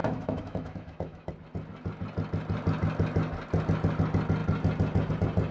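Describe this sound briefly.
1984 Royal Enfield Bullet 350's single-cylinder four-stroke engine idling through its exhaust, a slow, even thump.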